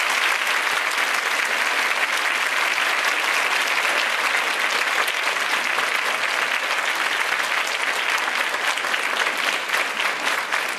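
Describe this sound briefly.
Theatre audience applauding, dense steady clapping.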